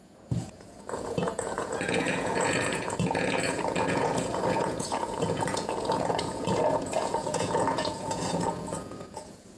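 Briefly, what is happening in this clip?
Chickpeas poured and pushed by hand from a steel bowl into a metal pressure cooker: a dense rattle of chickpeas hitting the pot, with clinks of the bowl against its rim.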